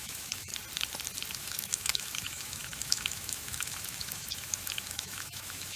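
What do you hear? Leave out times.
Wood campfire crackling, with scattered sharp pops.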